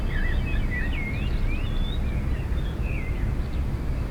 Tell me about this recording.
(binaural) early morning ambience. bird chrips looping to the left, echoing off the maze of apartment buildings.